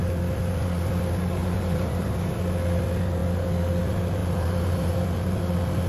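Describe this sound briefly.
DC105 rice combine harvester's diesel engine running steadily at a constant speed, with a steady drone under the machinery's noise.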